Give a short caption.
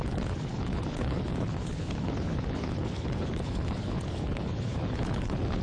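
Loud, steady wind buffeting on the microphone of a camera on a moving motorcycle at road speed, with the Honda CB400's engine running underneath.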